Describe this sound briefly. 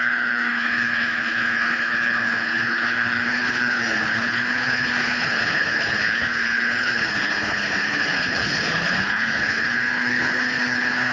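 Polaris snowmobile engine running at high revs.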